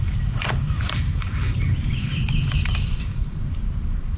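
Wild bird chirping, a quick run of short notes about two seconds in, over a low steady rumble. A few sharp clicks, the loudest about a second in.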